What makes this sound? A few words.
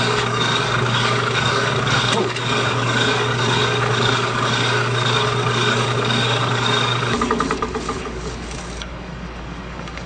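drill press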